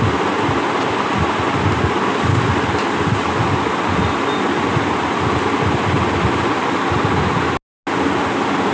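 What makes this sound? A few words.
background noise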